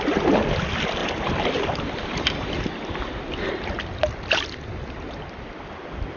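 Shallow creek water flowing steadily around the wader, with a few brief splashes, the clearest about four seconds in, as a trout is handled in a landing net at the surface.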